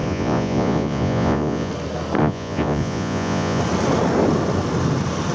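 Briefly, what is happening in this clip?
Wind rushing over the microphone of a moving motorcycle, with the bike's engine running steadily underneath.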